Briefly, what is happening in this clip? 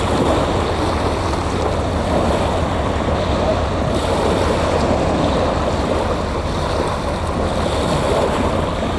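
Small waves washing onto a shingle beach, a steady wash of surf that swells and eases.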